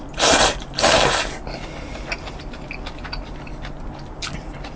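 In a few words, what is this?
slurping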